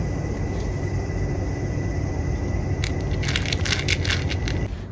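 A black kitten crunching dry kibble from a plastic cup: a quick run of crisp crunches from about three seconds in, over a steady low rumble.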